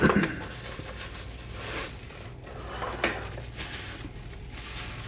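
Hands handling a Sony RX100 IV compact camera and its wrist strap: irregular light rustling with small clicks and taps on the camera body, loudest right at the start.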